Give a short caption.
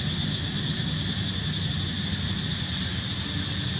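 Steady outdoor ambience: a low, even rumble under a continuous high-pitched drone, with no monkey calls.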